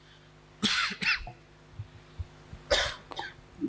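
A man coughing and clearing his throat twice, about a second in and again about three seconds in, picked up close on the microphone as loud as the speech around it.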